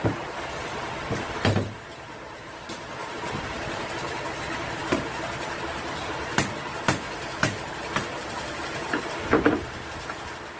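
Mallet knocking on an aluminium window frame as its corner joint is tapped together: about ten sharp knocks at irregular intervals, a few coming in quick pairs. A steady background rumble runs underneath.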